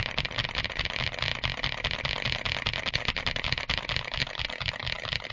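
Fast two-handed typing on a Story65 R3 mechanical keyboard with Zuoce Litchi Milk switches and GJ Jockey DS PBT keycaps: a dense, unbroken clatter of keystrokes that starts abruptly a moment in, after a brief silence.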